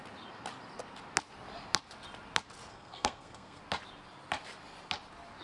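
Footsteps on a concrete sidewalk: sharp, even knocks at a walking pace of a little under two steps a second.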